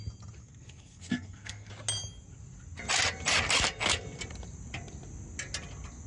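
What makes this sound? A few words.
tools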